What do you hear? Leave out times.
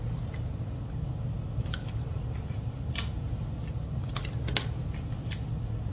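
Paper and cardstock being handled on a tabletop: scattered light clicks and ticks as foam adhesive pieces are peeled and stuck onto a paper sentiment banner and pressed onto a card, over a steady low hum.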